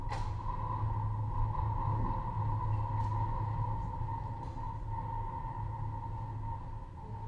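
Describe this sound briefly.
Hoofbeats of a horse loping on soft arena dirt, over a steady hum.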